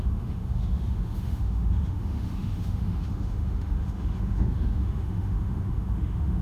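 Light, scratchy rustling of a dry straw nest as hands handle dove chicks in it, dying away about four and a half seconds in, over a steady low background rumble.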